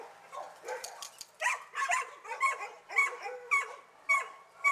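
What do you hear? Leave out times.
Several dogs barking over one another in quick, repeated barks.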